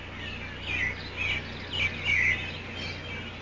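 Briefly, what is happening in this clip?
Small songbirds chirping and twittering: many short high chirps overlapping without a break.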